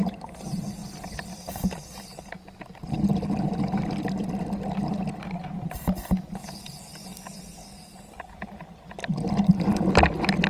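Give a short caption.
Open-circuit scuba breathing heard underwater.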